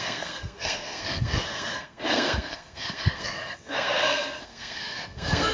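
A woman breathing hard during kettlebell swings, a string of forceful breaths broken by short pauses.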